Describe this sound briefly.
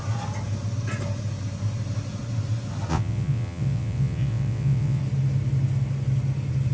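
Steady low mechanical rumble, like a large fan or motor running.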